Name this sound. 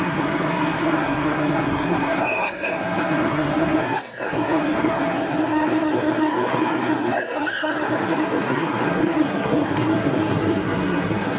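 diesel locomotive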